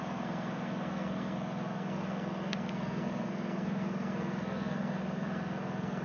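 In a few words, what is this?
boat engine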